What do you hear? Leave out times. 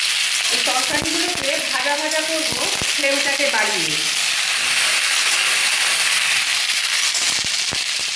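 Chopped vegetables sizzling as they fry in hot mustard oil in an aluminium kadai, with a steady hiss. A metal spatula stirs them, scraping and knocking against the pan now and then.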